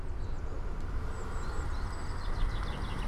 Niederaußem, Auenheim - alongside power plant
slow walk alongside the Niederaußem power station, ambience, plant hum, almost no people or cars on this tuesday morning.
(tech: SD702, DPA4060)
Bergheim, Germany, 3 April 2012, 09:30